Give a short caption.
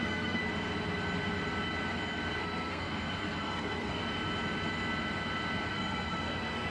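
Steady drone of industrial machinery running in a compressor house, with several high steady whining tones over it.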